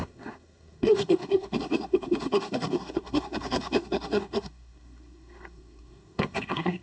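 A pencil writing, its lead scratching across the surface in quick strokes: one long burst of writing, a pause of nearly two seconds, then the writing starts again near the end.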